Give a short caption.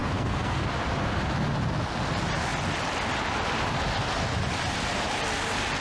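Wind buffeting the microphone over steady street traffic noise, with vehicles swelling past now and then.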